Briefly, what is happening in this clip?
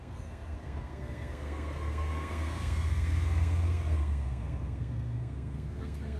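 City bus pulling away from the stop.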